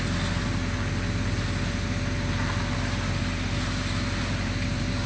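Steady low engine drone of a fire engine running its pump, with an even hiss of hose water spraying onto a burning car.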